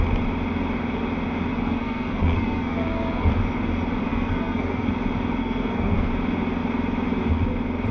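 Steady in-cab drone of a vehicle cruising on a wet motorway: engine and tyre noise, with a few faint knocks.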